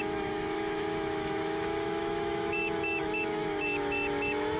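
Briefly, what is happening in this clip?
Racing quadcopter's motor whine dying away as it crashes.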